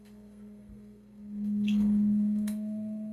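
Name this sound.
hum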